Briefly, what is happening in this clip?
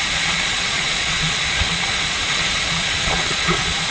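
Steady hiss and rush of an 85-metre waterfall, heard from behind the falling water with spray striking the microphone. A few low knocks on the microphone.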